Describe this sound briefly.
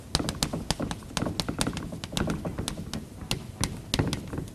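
Chalk writing on a blackboard: a quick, irregular run of taps and short scratches as the letters are written.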